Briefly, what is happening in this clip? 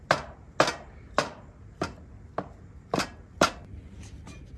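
Heavy cleaver chopping soft boiled potatoes on a wooden cutting board.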